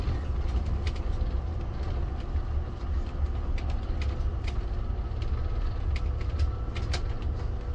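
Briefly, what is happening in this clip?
Steady low engine and tyre rumble heard from inside a vehicle's cab as it drives over a gravel dirt road, with scattered ticks and rattles throughout.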